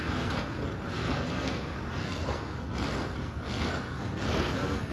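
Motocross motorcycle engines running, a loud, steady mix of engine noise.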